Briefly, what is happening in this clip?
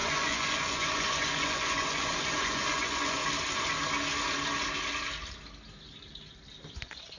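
Tankless American Standard 1.6 gpf toilet flushing through its chrome flushometer valve.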